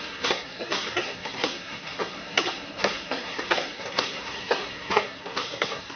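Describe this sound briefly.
AMT bilevel commuter coaches rolling past, their wheels clicking over the rail joints in a steady clickety-clack.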